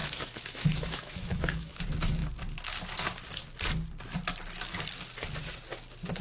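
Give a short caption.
Plastic shrink-wrap being torn and crumpled off trading-card boxes, with irregular crinkling and dull knocks as the boxes are handled on a table.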